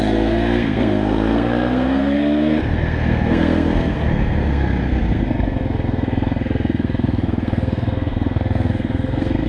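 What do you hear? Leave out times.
KTM dirt bike engine heard from the rider's own seat, accelerating through the gears.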